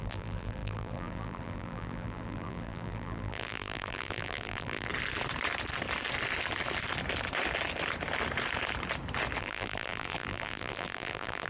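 Plastic wrapper of a packaged honey hotteok crinkling and tearing as hands handle and rip it open: dense, loud crackling with sharp spikes that starts suddenly about three seconds in, after a quieter stretch of low hum and a few faint clicks.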